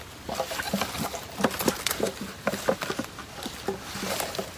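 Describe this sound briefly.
Irregular patter and rustling of live fish, tilapia and small snakeskin gourami, flapping as they are handled and emptied from a fish trap.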